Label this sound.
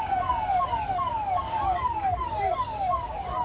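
siren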